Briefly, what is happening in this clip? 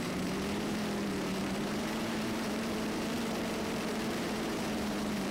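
ST360 quadcopter's electric motors and propellers heard from a camera mounted on the craft: a loud, distorted drone with a steady hum that wavers slightly in pitch as the throttle changes.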